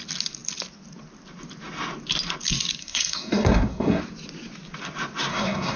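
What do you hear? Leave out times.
Hand work with locking pliers and a nylon recoil rope: scattered clicks and rustling scrapes as the rope is drawn up through its guide tube and fed into the plastic pull handle.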